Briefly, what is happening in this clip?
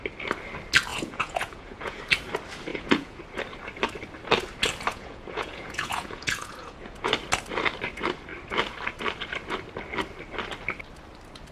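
A person biting and chewing baked chicken drumstick meat close to the microphone and gnawing it off the bone, a dense run of short clicks throughout.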